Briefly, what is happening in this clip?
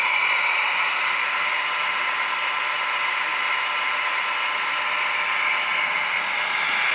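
Model-railway sound decoder playing a Class 43 HST power car's diesel engine through the model's small speaker.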